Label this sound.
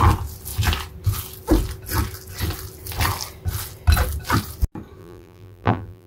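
food mixing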